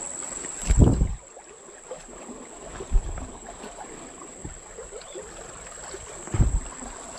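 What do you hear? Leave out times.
Steady rush of a fast-flowing river current, broken by a few short low thumps.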